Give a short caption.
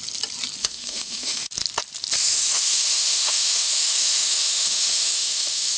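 Fish frying in hot oil in a karahi, a dense crackling sizzle.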